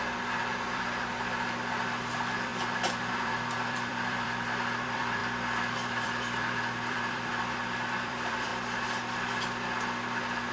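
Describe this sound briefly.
A microwave oven running with a steady hum throughout. A few light knocks of a kitchen knife on a plastic cutting board as squid is cut.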